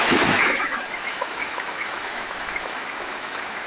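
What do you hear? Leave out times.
An audience applauding.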